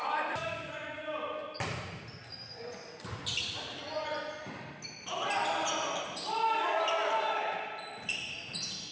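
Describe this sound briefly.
Players and spectators calling out and chattering in a reverberant gym, with several sharp thuds of a volleyball being hit and bounced on the court.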